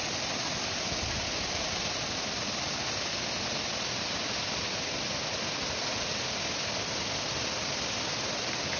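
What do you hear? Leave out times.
Steady rush of falling and flowing water at a waterfall.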